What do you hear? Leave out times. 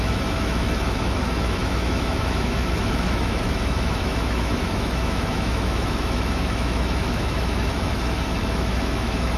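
Helicopter in flight heard from inside the cabin: a loud, steady drone of engine and rotor, heaviest in the low end.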